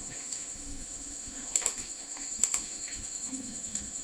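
A few faint computer mouse clicks, two of them close pairs, over a faint steady high-pitched whine.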